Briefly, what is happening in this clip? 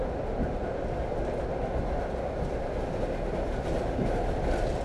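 Electric commuter train running at speed, heard from inside the carriage: a steady rumble of wheels on the rails with a constant hum and scattered light knocks.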